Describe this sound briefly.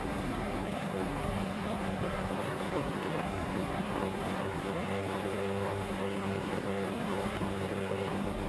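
Helicopter engine and rotor noise heard from aboard the helicopter, loud and steady.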